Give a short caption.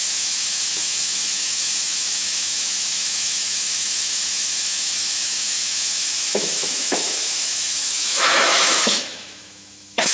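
Hypertherm Powermax 30 plasma cutter cutting a curve in sheet metal.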